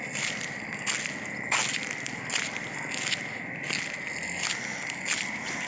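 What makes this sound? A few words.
footsteps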